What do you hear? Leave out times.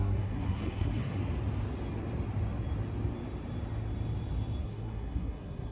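Road traffic passing.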